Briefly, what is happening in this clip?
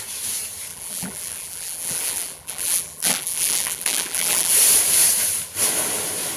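Paper rustling and crinkling in irregular crackles as sheets are handled, torn and folded by hand.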